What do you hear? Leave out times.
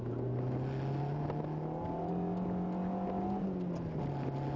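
Toyota MR2 Turbo's turbocharged four-cylinder engine heard from inside the cabin while the car is driven hard, the revs climbing and falling again and again with sharp drops after the longer pulls.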